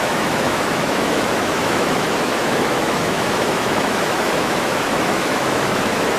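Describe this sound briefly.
A small river in high water rushing over rapids: a loud, steady roar of white water breaking over stones and around a fallen branch.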